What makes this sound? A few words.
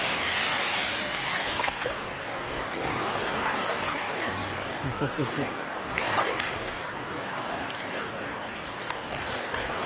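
sea water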